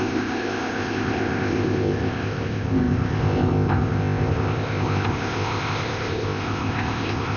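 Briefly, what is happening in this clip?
CAT 345B L Series II hydraulic excavator's diesel engine running steadily under load while it digs and swings, with faint steady whines above the engine note.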